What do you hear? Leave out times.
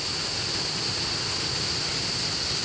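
Beatboxer's mouth-made nature imitation, picked up by a handheld microphone and repeated through a looping device.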